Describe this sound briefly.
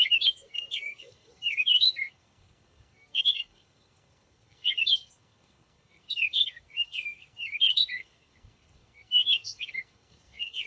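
Small songbird chirping.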